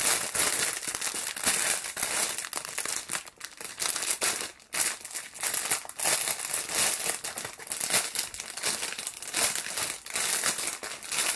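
Clear plastic bag crinkling and crackling continuously as it is handled and pulled open, in dense, close-up rustles.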